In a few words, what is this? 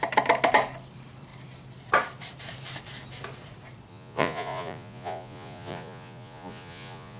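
plastic funnel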